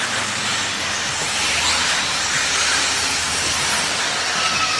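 Radio-controlled off-road cars racing on a dirt track: a steady hiss of their motors and tyres, with a faint whine near the end.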